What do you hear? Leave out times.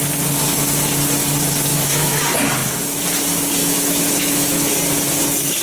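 AGK fish filleting machine running with a steady motor hum, under the hiss of water spraying over its blade, with occasional metallic knocks and clatter as fish go through.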